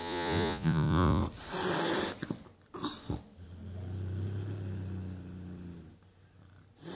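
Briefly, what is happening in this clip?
Persian cat hissing.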